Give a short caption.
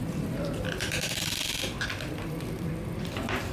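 Handling noises of hot-gluing paper leaves at a work table.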